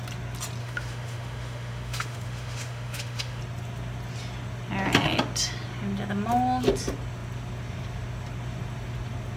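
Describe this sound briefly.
Warm whey dripping and splashing as a ball of fresh mozzarella curd is dipped, squeezed and lifted over a pot, with scattered soft clicks over a steady low hum. A busier burst of handling sounds.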